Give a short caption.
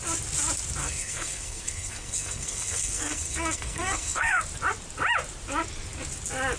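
Newborn puppies crying: many short high-pitched squeaks, each rising and falling in pitch.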